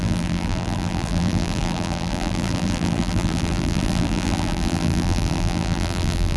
A freight train passing a railroad crossing on a local highway. Whistle and crossing gate sounds can be heard, too.